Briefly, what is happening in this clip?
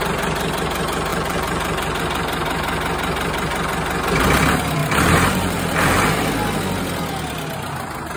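Ford 6600 tractor's three-cylinder diesel engine running at idle just after starting.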